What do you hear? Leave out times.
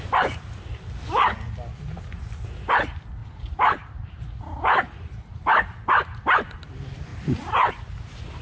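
Pomeranian puppy giving about ten short, sharp barks at irregular intervals.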